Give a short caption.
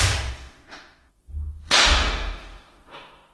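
Open-hand slaps across a man's face.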